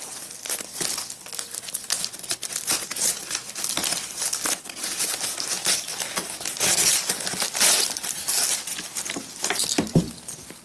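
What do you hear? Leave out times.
A taped cardboard box and its packing being torn open and unwrapped by hand: a long run of crackling, crinkling and tearing.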